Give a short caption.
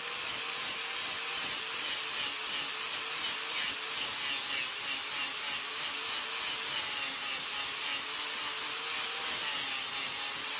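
Angle grinder with a flap disc grinding down a built-up weld bead on a steel piece clamped in a vise.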